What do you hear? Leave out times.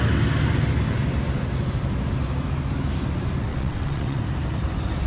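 Vehicle engine running with road and traffic noise.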